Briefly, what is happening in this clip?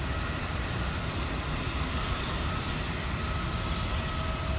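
Airbus A400M's four turboprop engines running as the transport rolls along the runway after landing: a steady drone with a low hum and a faint whine.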